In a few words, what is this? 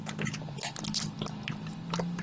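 clicks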